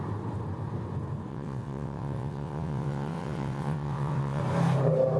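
Steady engine and road rumble heard from inside a moving car, with oncoming traffic going past. About four and a half seconds in, it swells as a vehicle with a droning engine passes close by.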